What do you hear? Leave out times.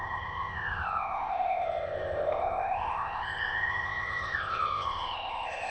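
Several fire engine sirens wailing at once, each sweeping slowly up and down in pitch at its own pace so that the wails overlap and cross.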